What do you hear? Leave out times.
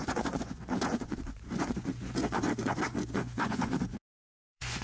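Pencil drawing on paper: quick scratchy strokes as lines are sketched.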